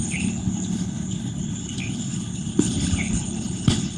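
Insects, likely crickets, trilling steadily in a high even pulse, with faint short chirps about once a second. Two sharp knocks come near the end, the second much louder.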